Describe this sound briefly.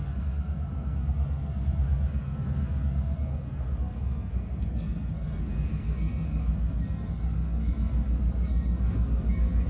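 Diesel freight locomotive approaching with a steady low engine rumble.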